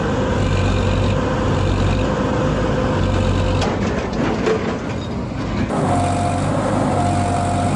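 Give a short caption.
Heavy diesel engines of a hydraulic mobile crane and a loaded truck running steadily, the sound shifting abruptly a few times.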